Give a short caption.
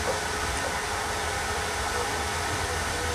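Steam tank locomotive approaching.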